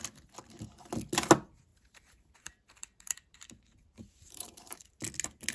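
Clicks and rattles of a metal link watch bracelet and a plastic spring-loaded watch case holder being handled, with louder clusters of clatter about a second in and near the end.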